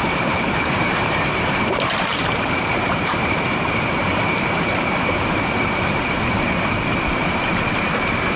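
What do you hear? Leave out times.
Shallow stream water running over rocks in a steady rush.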